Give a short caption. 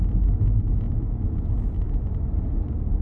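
Car driving: steady low road and engine rumble heard from inside the cabin.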